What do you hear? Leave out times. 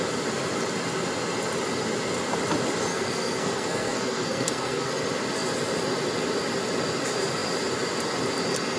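Steady rushing background noise with a few faint clicks.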